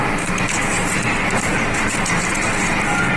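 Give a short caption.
Light, scattered clicks, taps and rustles of fingers handling a sealed plastic Kinder Joy egg.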